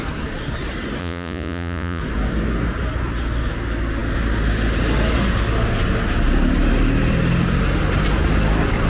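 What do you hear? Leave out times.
A car passing along the street.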